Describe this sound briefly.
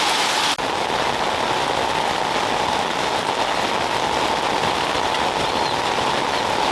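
Steady rain falling, a continuous even hiss.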